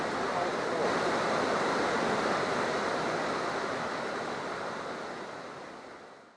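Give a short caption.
Rushing white water of river rapids, a steady dense hiss of water.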